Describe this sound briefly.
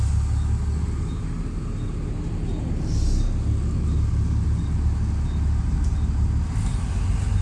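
Double-decker bus's engine and drivetrain rumbling steadily, heard from inside on the upper deck while the bus is under way.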